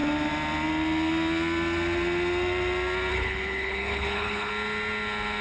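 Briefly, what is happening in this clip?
600cc supersport racing motorcycle engine held at high revs, heard onboard at speed with wind rush.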